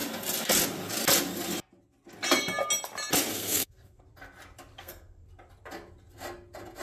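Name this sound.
power drill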